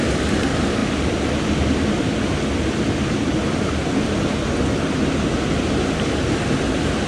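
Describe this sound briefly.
Shallow stream water rushing steadily over stones and a low cascade, a constant full rush with no break.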